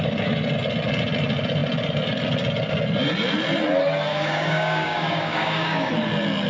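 Several racing boats' outboard engines running at full throttle as the boats launch from a standing start. From about three seconds in, the engine pitch sweeps up and then falls back as the boats pull away.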